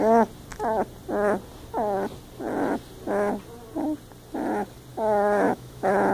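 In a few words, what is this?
puppy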